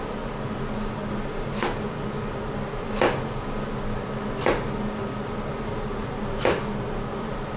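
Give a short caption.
Knife chopping down onto a cutting board.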